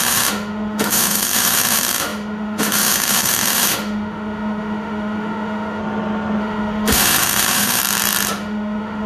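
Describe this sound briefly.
MIG welder laying tack welds on sheet-steel cab panels.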